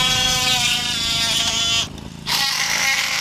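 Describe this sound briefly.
Cordless DeWalt oscillating multi-tool whining as it bevels the rough inside edge of a cut 2.5-inch PVC conduit.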